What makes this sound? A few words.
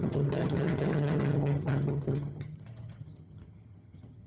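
applause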